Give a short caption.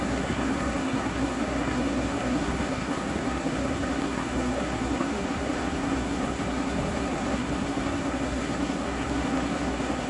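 2020 Paccar MX13 inline-six diesel engine idling steadily, with an even low pulsing throughout.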